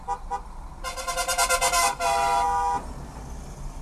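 Car horns honking in traffic: a few short beeps at the start, then a long horn blast of about two seconds from about a second in, shifting in pitch partway through, over the low rumble of traffic.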